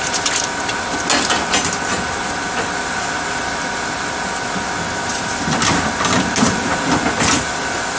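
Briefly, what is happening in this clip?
Scattered light clicks and knocks from handling steel rebar on ICF foam forms.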